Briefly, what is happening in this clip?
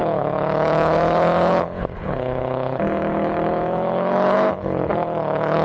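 Turbocharged 2004 Subaru Forester XT flat-four engine pulling hard through the gears of its 5-speed manual.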